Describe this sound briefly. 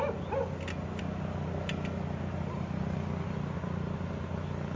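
Kubota DC70 combine harvester's diesel engine running steadily under load as its rotary tiller churns a flooded rice paddy, with ducks giving short quacks several times over the engine and a few sharp clicks.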